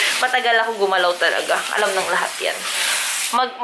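People talking indoors over a steady hiss; the hiss cuts off suddenly near the end as a new stretch of talk begins.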